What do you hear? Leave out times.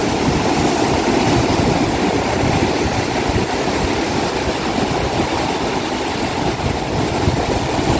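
Low ocean waves breaking and washing up over a flat sandy beach: a steady wash of surf that swells gently now and then.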